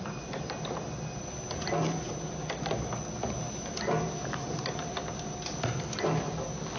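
Glue back binding machine for writing pads running, a steady mechanical clatter of small clicks with a louder clack repeating about every two seconds as the machine cycles. A steady high-pitched whine sits under it.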